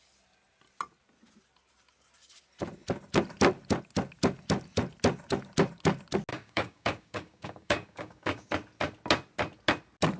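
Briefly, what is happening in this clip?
Wooden pestle pounding chopped green herbs in a wooden mortar.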